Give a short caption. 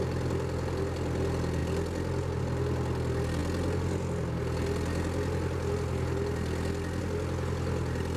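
International Harvester 350 Utility tractor engine running steadily while the tractor is driven.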